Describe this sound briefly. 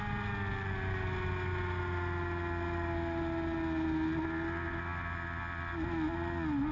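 Racing motorcycle engine heard from onboard at full race pace, its note falling and climbing as the rider works the throttle through corners and down the straights.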